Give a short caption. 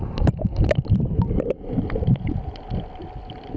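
Water sloshing and gurgling over an underwater camera, with scattered sharp clicks.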